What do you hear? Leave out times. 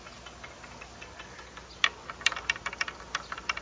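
A marble rolling along a wooden wave track, clicking in a rapid, even run as it rides over the carved dips.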